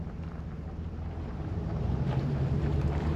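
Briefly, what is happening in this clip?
Motor vehicle engines running close by.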